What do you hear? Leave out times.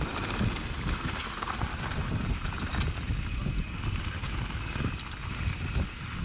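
Mountain bike rolling over rocky dirt singletrack: steady tyre noise and a constant rattle of small knocks from the bike over the bumps, with wind on the microphone.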